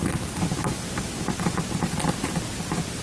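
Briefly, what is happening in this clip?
Dwarf hamster gnawing a shelled peanut: many small, sharp crunching clicks at an irregular pace, sometimes in quick runs.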